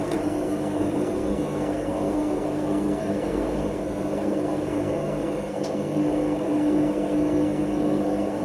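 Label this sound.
washing machine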